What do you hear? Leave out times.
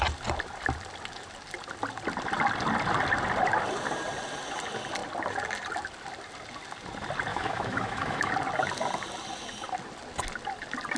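Scuba diver breathing through a regulator underwater.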